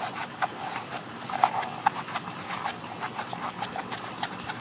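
Irregular small clicks and rubbing as a magic eraser sponge is pushed into a 2-inch PVC pipe fitting by hand.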